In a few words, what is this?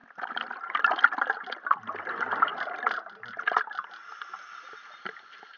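scuba bubbles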